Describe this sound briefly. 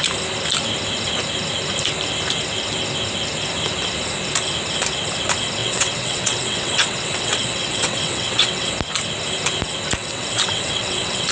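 Crickets chirping steadily in the background.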